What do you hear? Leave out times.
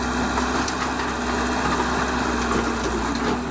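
Caterpillar 312 hydraulic excavator's diesel engine running steadily under load while its bucket digs rocky soil.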